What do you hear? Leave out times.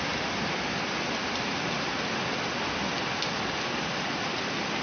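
Rain falling steadily and hard, a dense even hiss of drops hitting the street and nearby surfaces.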